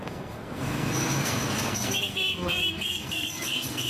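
A motor vehicle engine running close by on a street, with a rapid series of high warbling chirps starting about halfway through.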